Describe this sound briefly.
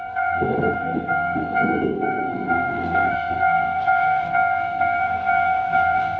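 Level-crossing warning bell ringing in a steady repeating pattern as the DE70 701 diesel locomotive approaches.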